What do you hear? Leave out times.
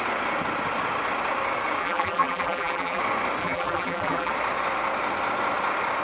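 Front-loader garbage truck's diesel engine running as it pulls up to a dumpster and its hydraulic forks lift the container over the cab.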